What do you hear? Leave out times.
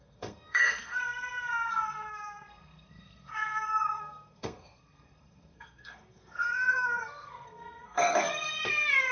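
A cat meowing over and over, about a dozen drawn-out calls, begging for milk.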